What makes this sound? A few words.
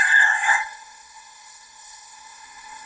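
rooster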